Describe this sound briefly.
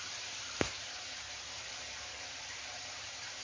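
Steady splashing and bubbling of water from aquarium aeration and filters.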